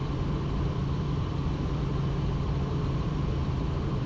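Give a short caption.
Helicopter in flight: a loud, steady drone of engine and rotors with a constant hum that holds one pitch.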